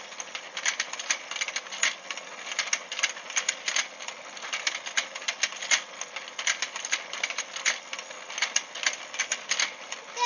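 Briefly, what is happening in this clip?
Battery-powered toy fishing game running, its turning board and gears giving a steady, rapid clicking rattle.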